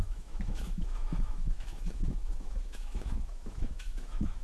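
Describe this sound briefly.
Footsteps on a hard floor while walking, heard as irregular low thuds with a few light knocks.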